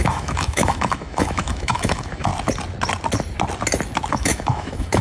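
Hooves of a ridden grade gelding clip-clopping on concrete at a walk: a steady rhythm of sharp clicks, about two strong hoof strikes a second with lighter ones between.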